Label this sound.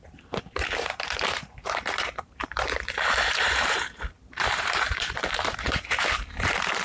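potato crisps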